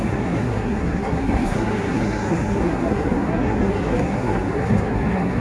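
A steady low rumble outdoors, with a single short click about four and a half seconds in.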